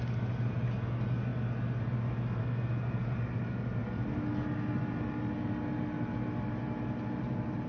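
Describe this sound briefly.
Electric motor and gears of a Bachmann model train locomotive whirring steadily as it runs along the track.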